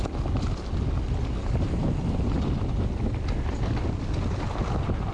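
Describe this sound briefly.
Heavy wind buffeting on the microphone of an action camera riding along on a fast e-mountain-bike descent. Under it are a continuous rumble of tyres on the dirt trail and scattered knocks and rattles from the bike over bumps.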